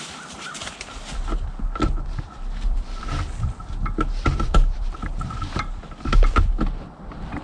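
Rustling and handling of camping gear at a hammock tent, with scattered clicks, knocks and low thumps. The loudest thumps come about four and a half and six and a half seconds in.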